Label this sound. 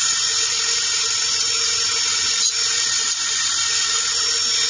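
power tool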